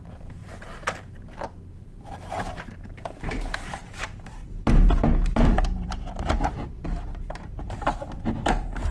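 Plastic case of a Sinclair ZX Spectrum+ home computer being turned over, handled and set down on a wooden desk, then its leads plugged in: a run of knocks, clicks and scrapes, the loudest thump about four and a half seconds in.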